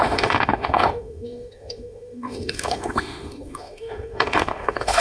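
Water splashing and sloshing in the shallows as a hooked carp is hand-lined in to the stony edge, with a louder burst of splashing about four and a half seconds in as the fish is lifted out of the water.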